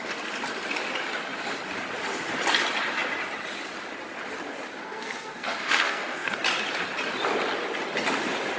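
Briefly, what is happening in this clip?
Ice-rink play: skate blades scraping and hissing on the ice.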